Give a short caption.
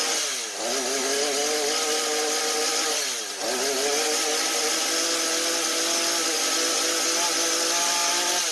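Husqvarna 435 two-stroke chainsaw being started: a few short pulls of the starter cord.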